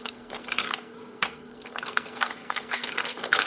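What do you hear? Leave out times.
Foil wrapper on a block of cream cheese crinkling as it is peeled open and emptied.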